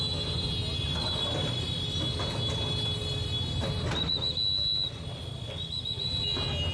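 JCB backhoe loader's diesel engine running steadily while it demolishes brick shop fronts, with a few thuds and crashes of breaking masonry, the loudest about four seconds in. A steady high-pitched whine sits over it.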